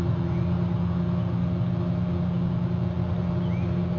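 A steady low mechanical hum that holds unchanged throughout, with a faint short chirp about four seconds in.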